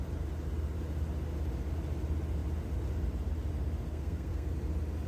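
Diesel railcar train standing at the platform with its engines running: a steady low drone under an even hiss.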